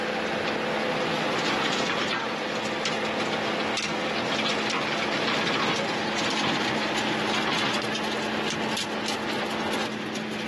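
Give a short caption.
Compact John Deere tractor's diesel engine running steadily under load while driving a rear rotary tiller through the soil.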